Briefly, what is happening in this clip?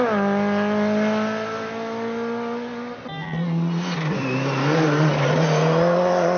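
Peugeot 206 rally car's engine at full throttle, rising in pitch.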